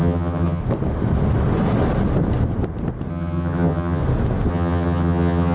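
Wind buffeting the microphone on the deck of a moving ferry, a steady low rumble with gusts, over the rush of the churning wake.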